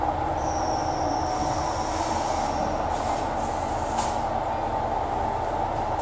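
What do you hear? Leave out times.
A 'Tango no Umi' diesel railcar standing at the platform with its engine idling in a steady drone.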